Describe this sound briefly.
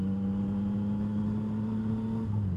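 Motorcycle engine heard from the rider's handlebar camera while riding. It runs steadily.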